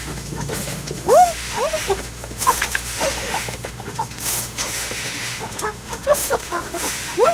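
Flock of hens clucking, with loud rising-and-falling calls about a second in and again near the end, among short clicks and rustles.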